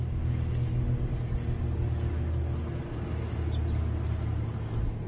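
A boat's outboard engine running steadily, a low even hum with no change in speed.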